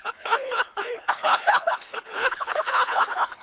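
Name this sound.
laughter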